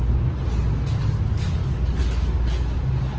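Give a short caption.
A steady low rumble with a few faint taps.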